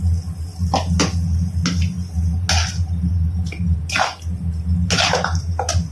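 A steel ladle stirring ground masala paste into simmering mushroom gravy in a metal kadai: a run of short, wet swishes and scrapes, about eight in all, from about half a second in. A steady low hum runs underneath.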